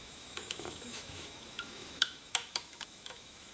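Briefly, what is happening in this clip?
Irregular sharp clicks and taps from a plastic hook and rubber bands against a plastic loom board, as bands are stretched, pulled and hooked over the pegs.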